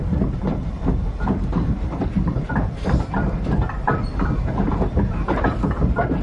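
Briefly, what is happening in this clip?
Steam train running along the line, heard from on board: a steady rumble with irregular clicks and knocks from the wheels on the track.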